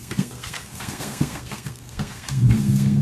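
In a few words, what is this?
cat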